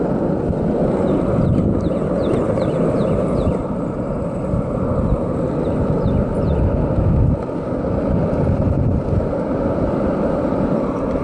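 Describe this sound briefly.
Longboard wheels rolling over rough asphalt: a steady, gritty rumble.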